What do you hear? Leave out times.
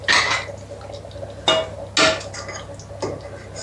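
Utensils knocking and clinking against a stainless steel pot.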